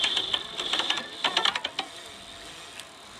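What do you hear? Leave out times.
Fly reel's ratchet drag clicking in several spurts as line moves through it while a hooked salmon is played.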